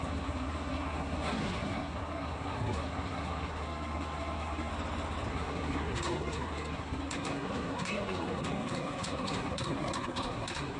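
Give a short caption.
Tractor engine idling steadily.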